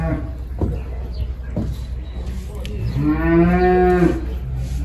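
A young calf mooing: a short call at the start and a longer, louder one about three seconds in.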